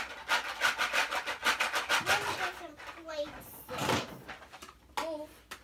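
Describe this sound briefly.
Plastic toy kitchen pieces clattering and rustling as children play, with a child's voice in between. A burst of rustling comes first.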